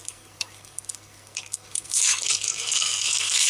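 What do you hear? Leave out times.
Dried kidney beans being washed by hand in water in a stainless steel bowl. A few small clicks.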